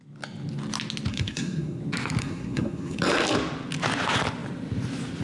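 Plastic sausage packaging crinkling and crackling as it is slit open with a knife on a wooden cutting board and the sausages are pushed out. The loudest moment is a short, sharp rip of the plastic about three seconds in. A low steady hum runs underneath.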